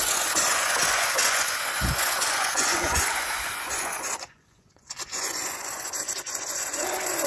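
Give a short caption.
Air hissing out of a tractor water pump as it is primed with water, the trapped air being pushed out.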